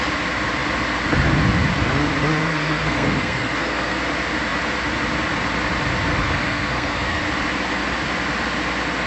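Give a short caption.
Steady hiss and low hum of equipment and ventilation in the ROV control room, heard through the dive audio feed.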